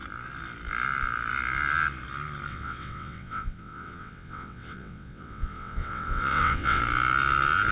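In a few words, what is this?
dirt bike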